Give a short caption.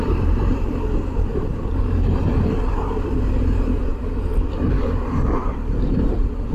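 BMW R1250GS Adventure's boxer-twin engine running at a steady low road speed, with tyre and road noise.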